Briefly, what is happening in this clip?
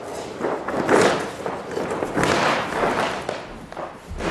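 Large sheets of paper being crumpled and gathered up, in several loud bursts of rustling and crackling with a few dull thuds.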